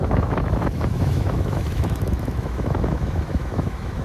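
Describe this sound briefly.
Wind buffeting the microphone over a steady low vehicle rumble.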